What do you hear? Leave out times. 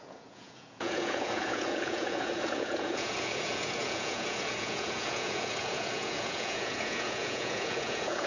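Peeled garlic cloves tumbling from a steel bowl into a stainless-steel garlic grinder's hopper.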